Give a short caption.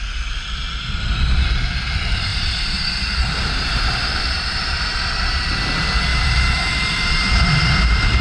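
Zip-line trolley running fast along the steel cable with a steady high whine, under heavy wind rumble on the microphone.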